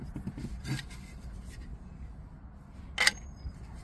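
Hard plastic mirror cover being handled: a few soft rubs and a small click in the first second, then one sharp loud click about three seconds in, over a low steady hum.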